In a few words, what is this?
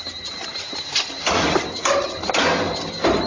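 dustbin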